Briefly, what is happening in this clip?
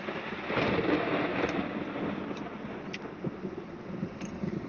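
Thunderstorm ambience: a steady low rumble with wind noise, broken by a few sharp ticks.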